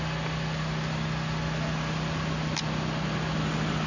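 Steady low mechanical hum over a constant hiss, with a single sharp click about two and a half seconds in.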